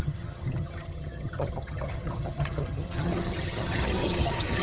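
Wind rumbling on the microphone and handling noise as a caught bream is lowered into a boat's live well, with water sloshing that builds over the last couple of seconds and a sharp knock near the end.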